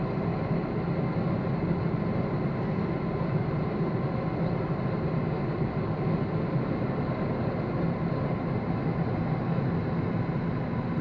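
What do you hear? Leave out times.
Boeing 777-300ER's GE90-115B turbofan engines running at climb power just after take-off, heard inside the cabin: a steady rushing engine and air noise with a faint high whine over it.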